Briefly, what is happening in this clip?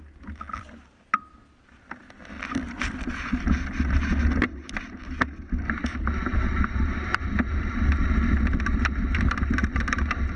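Fat bike descending a dirt and rock trail: a steady rumble of wind on the camera microphone and tyre noise, with frequent clicks and knocks from the bike rattling over the ground.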